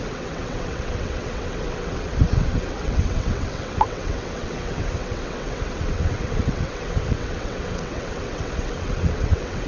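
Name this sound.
phone notification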